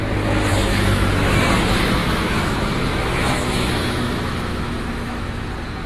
Zhongshan N. Rd., Taipei City - Standing on the roadside
Standing on the roadside, Traffic Sound, Opposite the building under construction
Sony PCM D50+ Soundman OKM II